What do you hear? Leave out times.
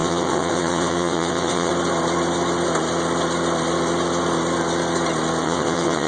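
International Harvester 656 tractor engine running steadily at working speed, driving a New Holland 315 square baler with a bale thrower through windrowed hay.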